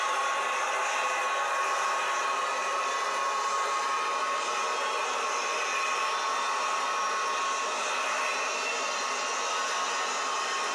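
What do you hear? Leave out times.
Simulated jet turbine sound from a Model Sounds Inc onboard sound system in an RC MiG-29, played through the model's small speaker: a steady turbine whine over a rushing hiss with no deep bass, and a few of the whine tones gliding slowly upward in the later part.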